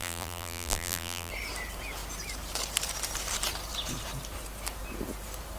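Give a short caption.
Lamb grazing, tearing off grass in irregular crisp rips and chewing, with small birds chirping in the background.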